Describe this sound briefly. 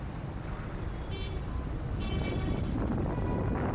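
Road traffic with vehicle horns honking again and again.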